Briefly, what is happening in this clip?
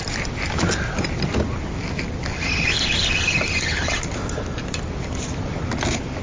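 Steady wind rumble on the microphone.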